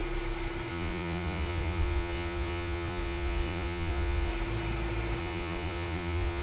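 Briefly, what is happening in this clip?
Makita 700C router spindle on a CNC machine running at a steady pitch during a hole-boring cut, with the cutter working through the sheet. The whine holds constant with no change in speed.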